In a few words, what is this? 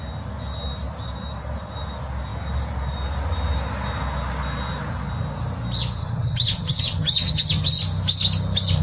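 bird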